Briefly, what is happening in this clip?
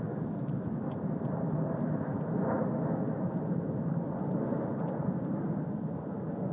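Distant Airbus A380 airliner climbing out after takeoff: a steady, low jet rumble.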